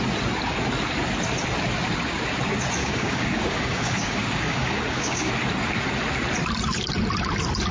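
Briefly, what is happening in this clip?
A faint, steady babbling of a small country stream.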